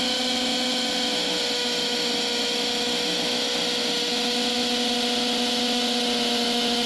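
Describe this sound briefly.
Bauer 7.5 amp corded hammer drill boring into a concrete driveway with a masonry bit, its motor running at a steady whine.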